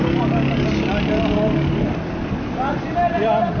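Street traffic: a passing motor vehicle's engine runs low and steady for the first couple of seconds and then fades, with people talking over it.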